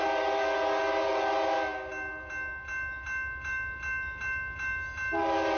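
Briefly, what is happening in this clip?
Diesel freight locomotive air horn.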